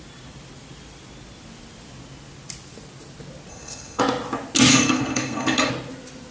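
Hands handling small tools on a table: mostly quiet, then two short knocks and a rustle about four and four and a half seconds in, the second the louder, as the lighter is put away and the scissors taken up.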